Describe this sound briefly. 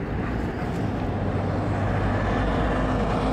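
A passing vehicle.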